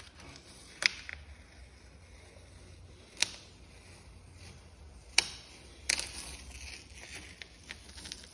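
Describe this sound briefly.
Blue masking tape being peeled off freshly painted surfaces, with tearing and crinkling as the used tape is crumpled in the hand; faint, with scattered sharp clicks and crackles.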